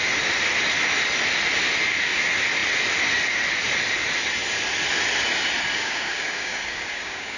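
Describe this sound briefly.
Tokaido Shinkansen high-speed trains passing at speed.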